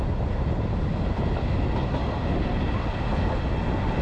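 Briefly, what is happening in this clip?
Electric metre-gauge train of the Lucerne–Engelberg line heard from on board as it runs out of a station: a steady low rumble of wheels and running gear with faint steady tones above it.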